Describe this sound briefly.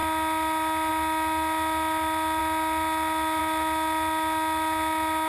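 A steady buzzing drone on the RC plane's onboard camera audio, holding one fixed pitch without any rise or fall.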